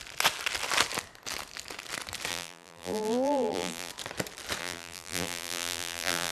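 Pantyhose packaging crinkling and rustling as the packet is handled and opened, in irregular crackles. Partway through comes a short hummed 'mm' from a woman's voice.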